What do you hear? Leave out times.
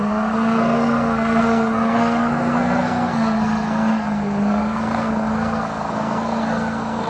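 Lifted Ford F-250 Super Duty's 6.0 Power Stroke diesel V8 doing a burnout.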